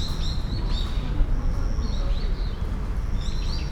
cherry tree, Honpoji, Kyoto - red leaves, gray gravel carpet
gardens sonority, steps, birds, voices
Kyōto-fu, Japan, 31 October 2014, ~14:00